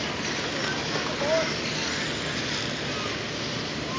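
Electric RC late-model dirt oval cars with 17.5-turn brushless motors running laps on a clay track: a steady hiss of tyres and drivetrains with a faint high motor whine.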